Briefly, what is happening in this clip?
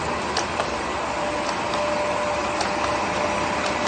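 Steady airport ambience: a continuous mechanical hum and noise with a faint steady tone and a few scattered light clicks.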